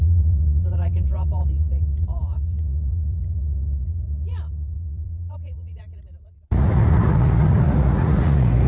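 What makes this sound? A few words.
car, wind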